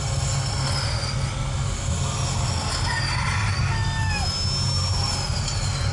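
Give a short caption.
Cordless battery grass trimmer, a Makita replica, running as it cuts grass, its high motor whine gliding up and down in pitch as the cutting head meets the grass.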